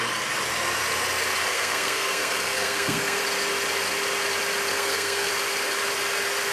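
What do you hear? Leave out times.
Handheld circular saw cutting along the edge of a plywood hull panel, trimming the excess back.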